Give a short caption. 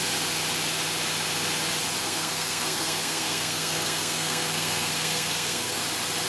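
2x72 belt grinder running with a forged steel knife blade pressed against the edge of the abrasive belt to cut in a choil. A steady grinding hiss sits over the steady hum of the motor and belt.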